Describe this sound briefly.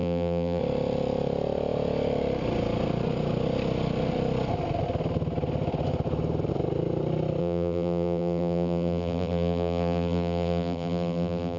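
Yamaha WR450F four-stroke single-cylinder dirt bike engine running at fairly steady low revs, its pitch wavering a little with the throttle.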